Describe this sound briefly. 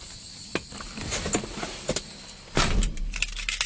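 Scattered light clicks and rattles.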